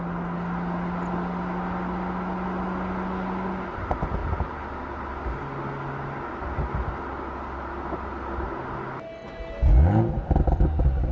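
BMW Z4 M40i's stock exhaust, on its 3.0-litre turbocharged straight-six: steady cruising drone, then low pops and burbles off throttle about four seconds in. Near the end a quick, loud rise in revs, the loudest part, with crackles after it.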